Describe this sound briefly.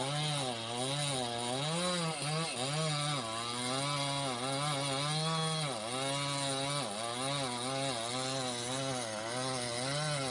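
Petrol chainsaw cutting through a large hardwood log.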